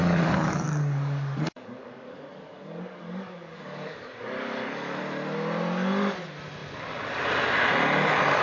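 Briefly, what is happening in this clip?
Historic rally cars at full throttle on a snowy stage, one after another: engine revs climbing and dropping sharply as the drivers shift and lift, loudest as each car passes close.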